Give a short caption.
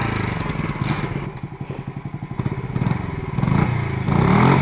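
Honda Monkey minibike's single-cylinder four-stroke engine and exhaust, being blipped over and over so the revs rise and fall repeatedly.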